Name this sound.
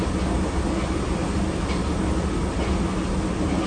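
subway train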